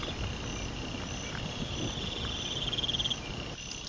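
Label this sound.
insect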